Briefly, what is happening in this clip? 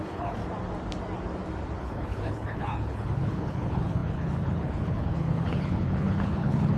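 Street ambience.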